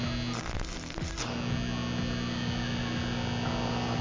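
Homemade arc welder built from four microwave oven transformers humming steadily while powered. About half a second in, the welding rod strikes an arc on the steel bar with a few sharp crackles lasting under a second, then the steady hum carries on.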